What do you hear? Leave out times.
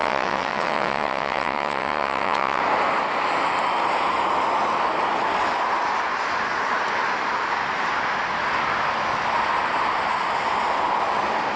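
Boeing 737's jet engines running at taxi power: a steady rushing noise that holds at much the same level throughout.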